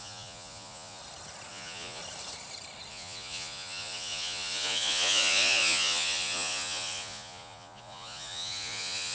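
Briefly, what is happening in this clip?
Redcat Volcano EPX 1/10-scale electric RC monster truck's motor and drivetrain whining as it drives, the high whine rising and falling in pitch with several surges of throttle.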